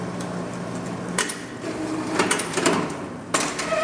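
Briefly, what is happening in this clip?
Polychem PC102 semi-automatic plastic strapping machine running a strapping cycle on the strap around a block.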